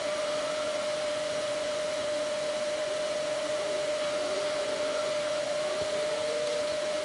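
A steady pure tone at one fixed pitch, with a few faint rising chirps beneath it.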